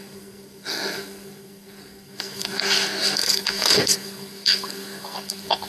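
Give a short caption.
Handheld camera handling noise: soft rustling and scattered sharp clicks.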